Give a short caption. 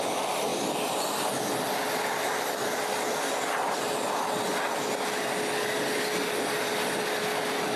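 Wet/dry shop vacuum running steadily, a constant motor whine with air rushing through its hose as the hose is worked over a long-haired goat's coat.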